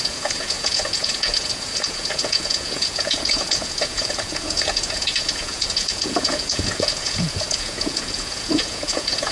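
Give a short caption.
Underwater ambience heard through a camera housing: a constant crackle of small, irregular clicks over a faint steady high whine.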